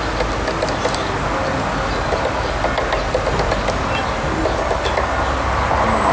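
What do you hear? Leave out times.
Irregular sharp taps of a Eurasian blue tit pecking at seed on a wooden feeder tray.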